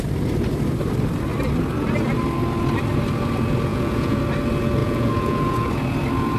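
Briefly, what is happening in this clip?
Asphalt plant burner and its blower fan running, a loud steady low drone.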